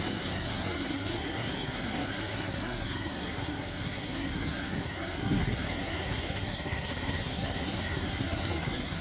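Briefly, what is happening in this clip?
Motorcycle engine running steadily.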